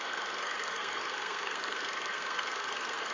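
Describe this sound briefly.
Film projector running steadily: a constant mechanical whir with a steady high tone, unchanging throughout.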